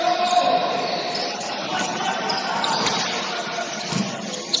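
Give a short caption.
Sound of a basketball game on a gym court.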